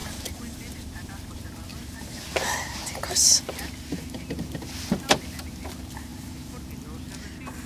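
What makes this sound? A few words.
car door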